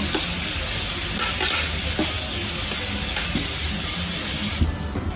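A steady hiss with a few sharp clicks and knocks over it, cutting off suddenly about four and a half seconds in.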